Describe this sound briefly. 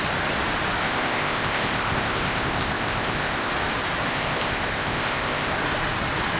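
Steady heavy rain falling, with scattered sharp drop ticks.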